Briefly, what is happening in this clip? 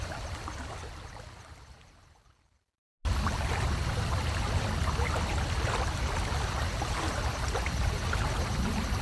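Steady rushing, water-like noise with a low rumble from a large display aquarium's water circulation.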